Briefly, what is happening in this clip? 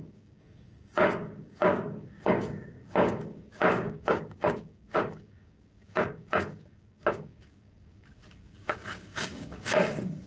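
Chef's knife slicing peeled apples on a wooden cutting board: sharp knocks as the blade goes through the fruit and strikes the board. The knocks come in bursts with short pauses.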